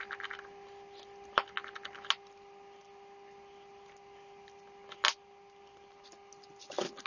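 Sharp small clicks and ticks of a precision screwdriver and tiny screws against a phone's plastic frame as the back screws are taken out, about four clear clicks, over a steady faint hum.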